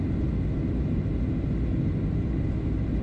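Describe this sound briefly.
Steady cabin noise of a jet airliner descending on approach: a constant rush of engine and airflow noise, heaviest in the low range, with a faint high steady whine.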